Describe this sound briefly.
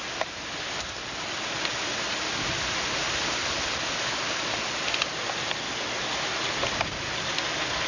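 Rain from a tropical storm pouring steadily, with a few sharp ticks of drops striking close by.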